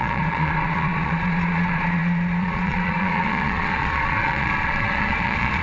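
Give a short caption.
Mazda MX-5 cup race car's four-cylinder engine running hard at track speed, heard from inside the open cockpit.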